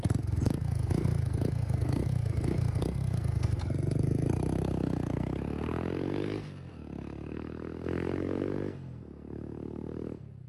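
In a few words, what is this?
motorcycle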